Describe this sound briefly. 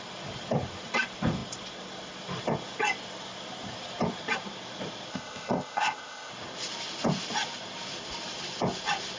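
Knife chopping through fish on a plastic cutting board.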